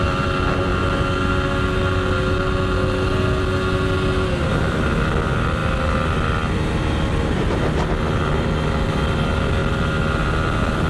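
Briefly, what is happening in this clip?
TVS Apache RTR 4V's single-cylinder engine running hard at over 110 km/h during a top-speed run, its note shifting a few times as the throttle changes, under heavy wind rush on the microphone.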